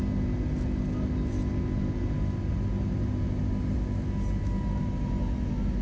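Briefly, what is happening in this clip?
Steady cabin drone of an Airbus A321neo in flight, heard from a window seat: a low rumble of engine and airflow from its Pratt & Whitney PW1100G geared turbofans, with a faint steady whine on top.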